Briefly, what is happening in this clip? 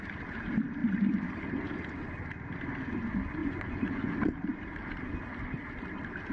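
Muffled moving water heard from below the surface: a steady rush with gurgling and irregular swells of low rumble as swimmers stir the water.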